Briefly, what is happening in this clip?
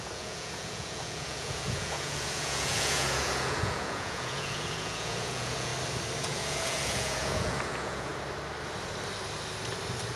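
Road traffic: several vehicles pass one after another, each a rising and fading rush, over a steady bed of wind noise on the microphone.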